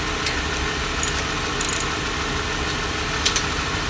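Hand ratchet with a socket clicking in a few short bursts as lug nuts are run down on a car wheel, over a steady low hum.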